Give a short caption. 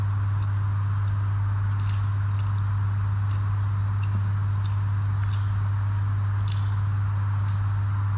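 Close-up wet eating sounds: mouth smacks and squishy clicks of someone chewing rice and curry eaten by hand, scattered irregularly through. Under them runs a loud, steady low hum.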